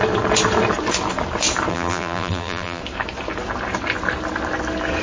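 Pork-belly and kimchi stew bubbling in a cast-iron wok, a steady simmer with many small pops. Several sharp clicks in the first two seconds, the loudest about one and a half seconds in, come from tongs and kitchen scissors working in the pan.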